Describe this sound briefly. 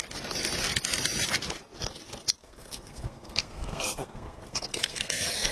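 Close-miked eating sounds: wet chewing and biting of chili-coated roast chicken, with crackly scraping as plastic-gloved hands pull the meat apart.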